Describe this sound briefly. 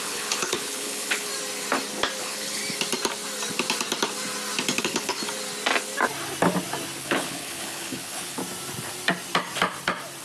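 Wooden mallet striking a steel chisel to chop a mortise into a hardwood board: sharp knocks in quick clusters of a few blows, with pauses between.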